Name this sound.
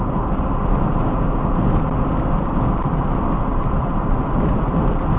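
car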